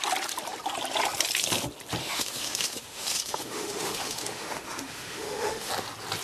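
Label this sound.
water splashing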